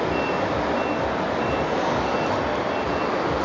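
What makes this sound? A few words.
reversing beeper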